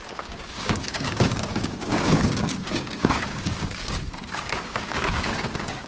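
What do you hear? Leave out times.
Dry brush, sticks and wooden debris crackling and snapping as they are trampled and pushed through, with many sharp snaps in quick succession throughout.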